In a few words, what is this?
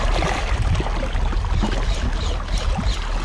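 waves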